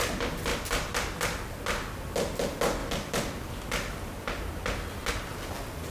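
Chalk tapping on a chalkboard as equations are written: an irregular run of sharp, short taps, several a second.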